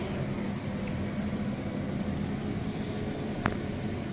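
A kitchen appliance running steadily, a whirring noise with a low hum, and one sharp click about three and a half seconds in.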